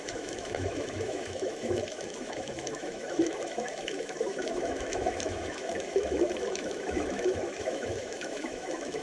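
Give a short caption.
Underwater ambience heard through a camera housing: a steady crackling hiss.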